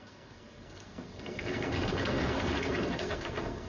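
A rapid rattling, clicking mechanical noise that swells up about a second in, holds for about two seconds and fades, followed by a single sharp click near the end.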